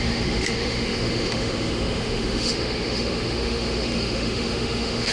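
Steady outdoor background noise with a low hum. A small click comes about a second in, and a brief swish near the end is the loudest sound.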